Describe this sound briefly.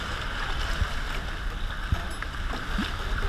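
Water rushing and splashing along the hulls of a Hobie 16 catamaran under sail, with wind buffeting the microphone as a low rumble.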